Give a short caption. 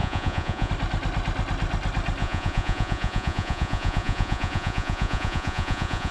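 Honda TMX Supremo's air-cooled single-cylinder four-stroke engine idling evenly and very quietly, warmed up after a cold-morning kick start with the choke pushed back in.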